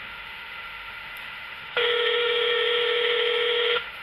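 Telephone ringback tone through the phone's speaker: a steady buzzing tone that starts sharply about halfway through and lasts about two seconds, meaning the line is ringing at the called end. Faint line hiss before it.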